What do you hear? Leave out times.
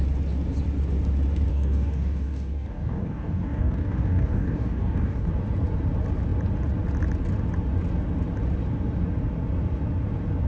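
Cab noise of a camper van cruising on a motorway at about 100 km/h: a steady engine drone mixed with tyre and road noise.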